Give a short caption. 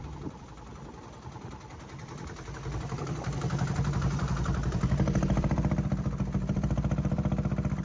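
Single-cylinder air-cooled diesel engine, taken from a generator, running a miniature Peterbilt truck as it drives off. Its note swells and eases with the throttle.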